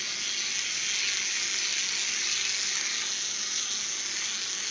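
Steady hissing whir of a small line-following robot's yellow plastic gear motors running as it drives around the track.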